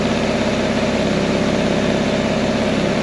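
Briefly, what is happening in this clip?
Geo car's engine idling steadily, heard from outside the car.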